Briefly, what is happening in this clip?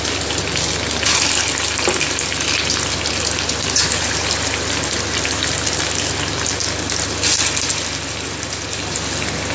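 Idli-batter bondas deep-frying in hot oil in a kadhai on a low flame: a steady crackling sizzle. It swells briefly a few times as fresh dollops of batter are dropped in by hand.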